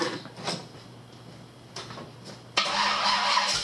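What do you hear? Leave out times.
A carbureted engine with a freshly installed camshaft.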